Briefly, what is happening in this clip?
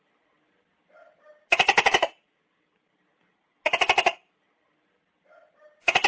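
Tokay gecko calling.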